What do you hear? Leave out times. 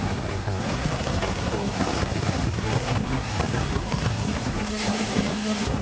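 DJI Phantom 2 quadcopter's motors and propellers buzzing steadily in flight, picked up by the GoPro mounted under it, with wind rushing over the microphone.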